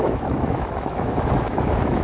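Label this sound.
wind noise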